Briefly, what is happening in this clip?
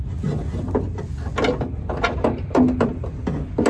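Scattered clicks, taps and light rattles of hands working the wiring harness and its plastic plug connectors into an FR-S trunk lid.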